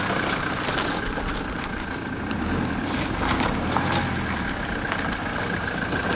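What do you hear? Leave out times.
Ford Transit Mk6 recovery truck engine as the truck pulls away and drives past.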